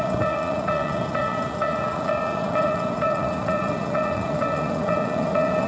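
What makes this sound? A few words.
crossing bell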